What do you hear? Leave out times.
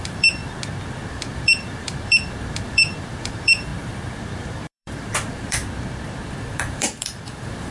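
GoPro Hero5 Session action camera beeping.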